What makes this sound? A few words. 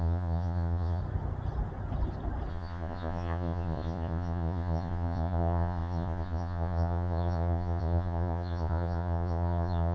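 turboprop engine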